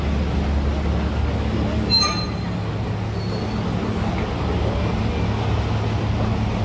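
Steady low machine hum of a subway station's escalator and machinery. About one and a half seconds in, one brief high-pitched ringing tone sounds.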